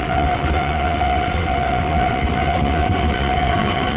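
ED45 electric locomotive giving off a steady whine with overtones over a low rumble, fairly faint and slightly louder near the end.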